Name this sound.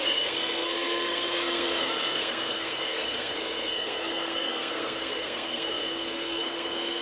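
miter saw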